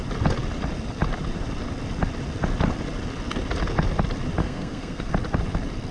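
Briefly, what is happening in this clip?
E-mountain bike riding fast over a rough grass and gravel trail: tyres rumbling and the bike rattling and knocking over bumps, with wind on the microphone.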